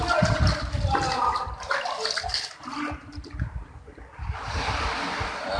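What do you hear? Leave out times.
Shallow muddy water splashing and sloshing as the water is waded through and a caught swamp eel is handled, with a few brief wordless voice sounds.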